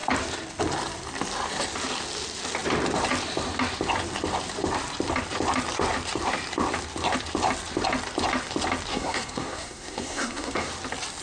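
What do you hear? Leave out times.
Wooden spatula stirring and scraping thick moong dal halwa in a pan as it roasts in ghee, with sizzling underneath.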